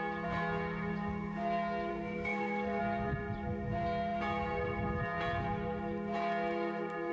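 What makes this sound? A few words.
bells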